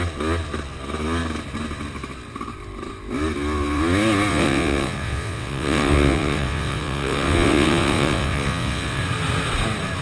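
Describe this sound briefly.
Honda dirt bike engine heard from on board, revving up and easing off again and again as the rider accelerates and shifts around the track.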